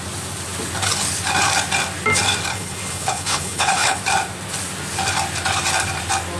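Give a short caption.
Slotted wooden spatula scraping and stirring sautéed garlic, coriander roots, pepper, brown sugar and five-spice powder around a granite-coated nonstick wok, with a light sizzle from the pan.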